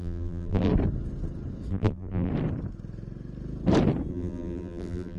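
Motorcycle engine running steadily while riding, broken by a few short thumps and a sharp click as the bike goes over bumps in the road.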